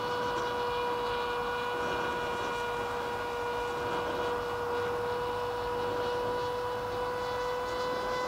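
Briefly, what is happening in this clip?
Electric motor and propeller of an AR Pro FPV plane in flight, heard from the ground as a faint, steady buzzing whine at one held pitch.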